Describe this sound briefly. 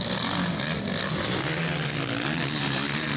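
Motocross motorcycle engines revving on a dirt track, the pitch rising and falling as the bikes accelerate, jump and back off.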